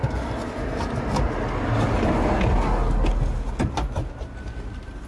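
Low rumble that swells in the middle and fades near the end, with a few sharp clicks from hands working at the rear fuse box and its wiring.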